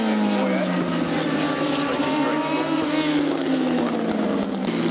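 A historic single-seater racing car's engine running on track, its note falling in pitch in the first second, then climbing and dropping again as it works through a corner.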